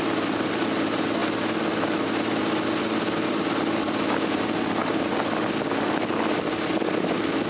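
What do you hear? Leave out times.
Motor of a small wooden open boat running steadily under way.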